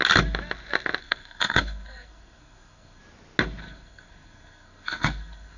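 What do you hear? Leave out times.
Aerial firework shells bursting.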